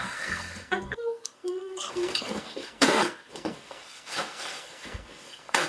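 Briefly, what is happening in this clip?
A woman's wordless reactions: loud irregular huffs and gasps.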